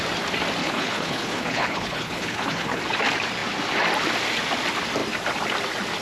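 Water splashing and lapping along the hull of a small clinker-plywood dinghy under way, with wind buffeting the microphone. A couple of louder splashes come a little past halfway.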